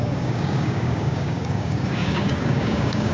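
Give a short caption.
Street traffic: vehicle engines, including a motorcycle, running close by in a steady rumble.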